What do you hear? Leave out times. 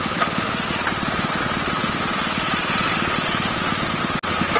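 Bandsaw running steadily while its blade cuts small wooden blocks: a constant motor and blade hum with a steady whine.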